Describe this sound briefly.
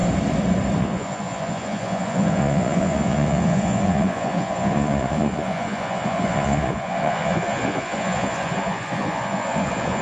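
Boeing Jetfoil 929's twin gas turbines running at cruising power while the hydrofoil passes foilborne, a steady jet-like rush with a thin high whine held throughout. The waterjet wake and spray add a hiss of rushing water.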